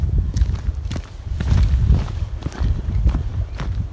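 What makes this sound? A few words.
wind noise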